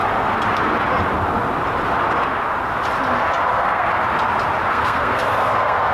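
Steady outdoor background roar that slowly swells and fades over a few seconds, with a few faint small clicks from handling the headlight wiring.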